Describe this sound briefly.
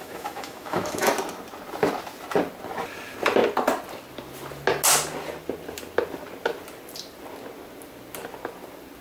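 Irregular plastic knocks, clicks and scrapes of a blue plastic electrical gang box being handled and fastened inside a clear plastic storage tub.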